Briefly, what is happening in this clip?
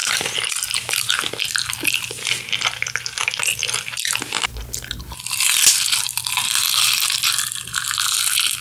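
Close-up crunching and chewing of crispy honey-glazed Kyochon Honey Combo fried chicken: a steady run of crackly bites and chews.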